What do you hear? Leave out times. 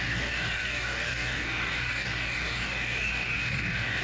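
Battery-powered TrackMaster toy train engine running along its track, its small motor and gears whirring steadily.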